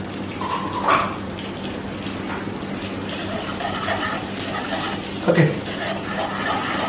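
Heavy cream simmering in a frying pan over a gas flame while it is stirred, a soft steady bubbling with light scraping of the utensil in the pan. A short sharp sound about half a second in.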